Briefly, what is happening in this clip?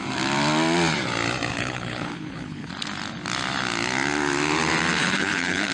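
Motocross dirt bike engines revving hard as the bikes race past one after another, the pitch rising and falling with each burst of throttle.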